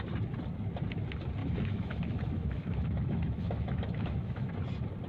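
Steady low rumble of wind and road noise from a moving vehicle, with scattered light clicks.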